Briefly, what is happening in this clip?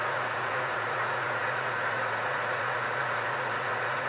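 Metal lathe running with the threaded workpiece spinning in the chuck: a steady mechanical hum with a gear whine.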